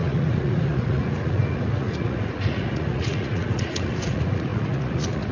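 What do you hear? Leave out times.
Pink glitter slime squished and stretched between fingers, giving scattered small sticky clicks and pops, over a steady low background hum.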